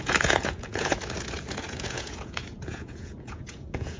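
Clear cellophane sleeve crinkling and rustling as a vinyl sticker sheet is slid out of it, loudest in the first second and fading to a few light crackles after about two seconds.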